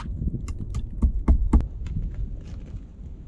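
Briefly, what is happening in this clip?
Plastic stretch wrap being cut and torn with a knife, crackling and crinkling in quick irregular bursts.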